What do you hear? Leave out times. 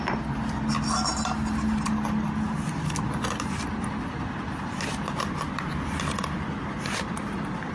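Ground spice paste being scraped by hand off a stone grinding slab and gathered into a steel bowl: scattered scrapes, clicks and clinks of the steel bowl.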